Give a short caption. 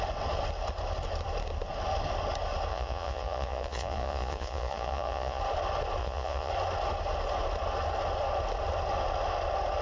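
Steady wind rush and tyre rolling noise from a road bike moving along a paved road, with wind buffeting a handlebar-mounted camera's microphone.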